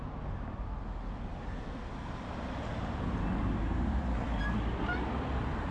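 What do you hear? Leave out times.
Road traffic.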